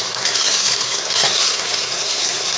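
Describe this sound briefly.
Egg fried rice sizzling in a hot pot while a wooden spatula stirs and turns it, a steady hiss with occasional sharp knocks of the spatula against the pot.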